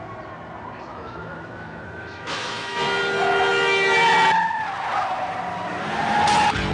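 A car's engine note gliding in pitch, then tyres screeching in a long, loud skid about two seconds in, with a second squeal and a sudden burst of noise near the end.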